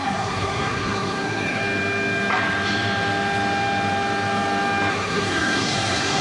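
Small CNC engraving router running: a steady whine of several tones from the spindle and motors, with a rougher hiss joining about two and a half seconds in.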